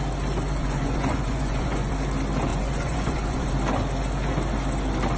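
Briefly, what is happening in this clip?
McCormick IH 55W Electrall baler running and baling straw.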